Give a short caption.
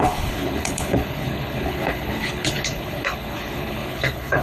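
Parts of a headphone stand, a pole and a round base, handled, knocked together and set down on a desk.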